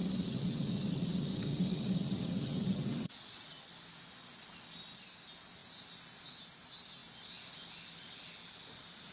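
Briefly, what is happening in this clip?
A loud chorus of summer cicadas: a steady high buzzing.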